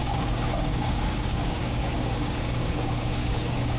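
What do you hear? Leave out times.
Heavy, wind-driven thunderstorm rain pouring down in a steady hiss, with water running off a roof edge.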